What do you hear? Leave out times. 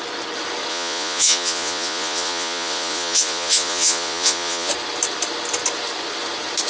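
Small sharp clicks and taps of a Dell Inspiron 11z laptop's plastic case and screen parts and a small screwdriver being handled during reassembly, irregular.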